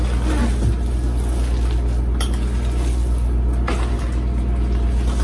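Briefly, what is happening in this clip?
A wooden spoon stirring a thick mix of noodles, cabbage and ham in a large stainless-steel stockpot.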